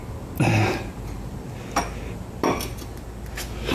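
Light knocks and clinks of metal exhaust tubing being handled: four sharp taps spread over a few seconds, the first and loudest with a short hollow ring.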